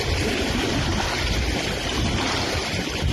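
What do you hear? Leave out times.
Wind gusting on a phone's microphone, with small waves lapping at a rocky lakeshore.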